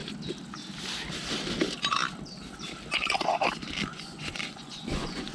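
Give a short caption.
Handling noises from making a sandwich: a plastic sauce jar and its lid picked up and set down among food on a plastic bag, giving scattered clicks and rustles.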